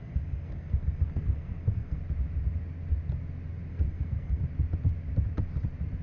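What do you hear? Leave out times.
Steady low hum.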